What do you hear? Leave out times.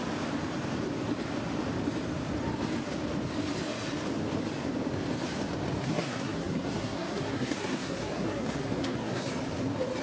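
BNSF double-stack container train passing close by: steel wheels running on the rails in a steady loud rumble, with repeated clicks as the wheels cross rail joints.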